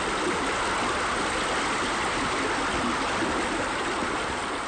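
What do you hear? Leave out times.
Running, splashing water, as from a pool's spillways and bubbler jets: a steady hiss of water.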